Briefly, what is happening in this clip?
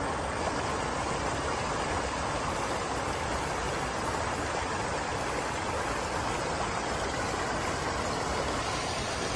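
Steady rush of a shallow river flowing over rock ledges.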